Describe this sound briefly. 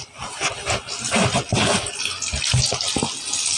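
Chicken chili bites deep-frying in hot oil: a steady crackling sizzle of bubbling oil.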